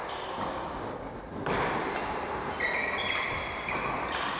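Court shoes squeaking on a wooden badminton court floor in a series of short high chirps, most of them in the second half. One sharp smack comes about one and a half seconds in.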